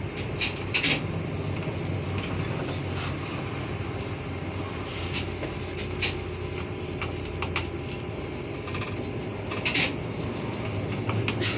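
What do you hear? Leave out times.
Inside a moving trolleybus: a steady low hum and road noise as it runs, with the body and doors rattling.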